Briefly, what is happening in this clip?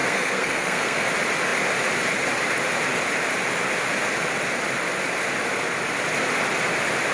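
Heavy tropical downpour: a steady, unbroken hiss of rain pouring onto the ground, puddles and leaves.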